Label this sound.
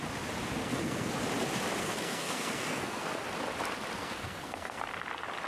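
ocean waves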